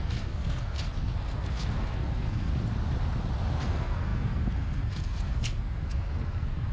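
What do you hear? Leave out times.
Wind buffeting the microphone, a loud steady low rumble.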